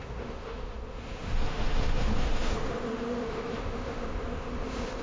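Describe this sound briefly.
Honeybees buzzing steadily around an open hive, a low even hum.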